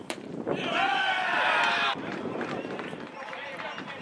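A baseball pitch popping into the catcher's mitt, a single sharp crack about a third of a second in, followed by a loud, drawn-out shout lasting over a second that cuts off suddenly.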